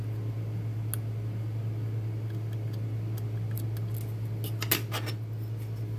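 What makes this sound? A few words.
lock pick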